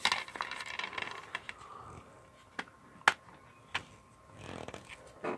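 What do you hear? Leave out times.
A plastic DVD case and its paper insert being handled.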